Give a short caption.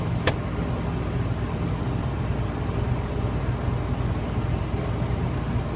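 Commercial refrigerator running with a steady low hum, heard from inside the closed cabinet.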